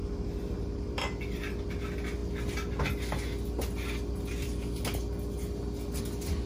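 Dishes and utensils clinking and clattering at a kitchen sink, a string of small knocks starting about half a second in, over a steady low hum.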